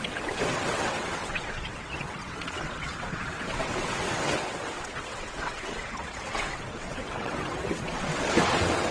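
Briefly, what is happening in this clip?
Ocean surf: waves breaking and washing in.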